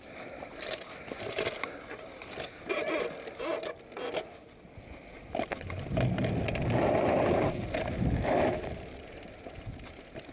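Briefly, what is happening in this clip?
Mountain bike riding along a dirt forest singletrack: tyres rolling over soil and leaves, with the bike rattling over bumps and louder rough stretches now and then.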